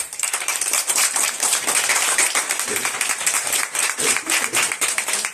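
Applause: a group clapping steadily, starting just after the start and breaking off near the end.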